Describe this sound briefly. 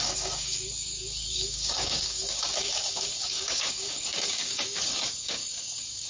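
Steady high-pitched insect chirring, with scattered rustles and clicks throughout.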